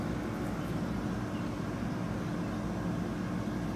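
Steady low background hum with a faint constant tone in it, unchanging throughout, with no distinct knocks or splashes.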